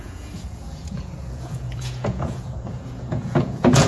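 Galley cabinet door being shut, with a few light knocks and then a sharp bang near the end.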